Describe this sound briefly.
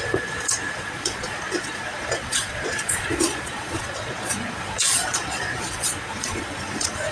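Close-up eating sounds: chewing and mouth clicks as rice and crispy deep-fried pork knuckle are eaten by hand.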